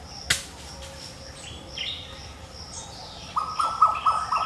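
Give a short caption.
Several birds chirping and calling.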